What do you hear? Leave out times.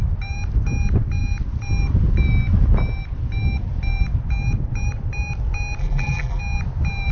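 Paragliding variometer sounding its climb tone: a rising first beep.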